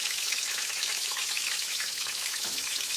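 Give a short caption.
Battered fish fillets and potato chips deep-frying in hot oil: a steady sizzle full of fine crackling pops.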